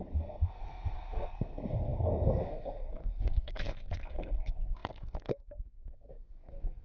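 Pool water sloshing and gurgling around a GoPro as it goes under the surface, then muffled underwater bubbling with scattered clicks and knocks, quieter near the end.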